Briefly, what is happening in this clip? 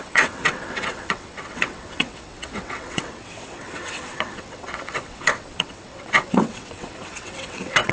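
Sandpaper rubbed by hand over rusty spots on a Mazda MX-5's steel underbody: irregular short scrapes and taps with brief pauses between strokes.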